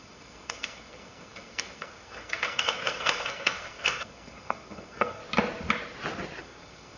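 Metal clicks and clinks of the front axle nut being run onto the threads and tightened with a socket wrench, in two quick runs of clicking with a dull knock between them.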